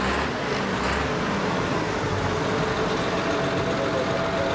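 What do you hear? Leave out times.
Longtail boat engine running steadily under way.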